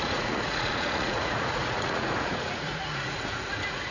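Steady riding noise of a Suzuki GS150R motorcycle moving slowly in city traffic, heard through a mic on the rider's helmet: the single-cylinder engine running under a wash of wind and road noise.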